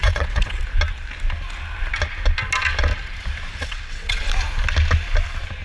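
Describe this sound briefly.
Hockey skate blades scraping and carving on ice, with sharp clacks of sticks and pucks, heard from a camera worn by a skating player. A low rumble of wind buffets the microphone throughout.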